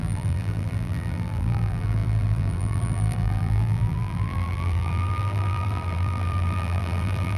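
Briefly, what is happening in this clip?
Diesel engine of heavy earthmoving equipment running hard, its pitch dipping and recovering several times as the load changes.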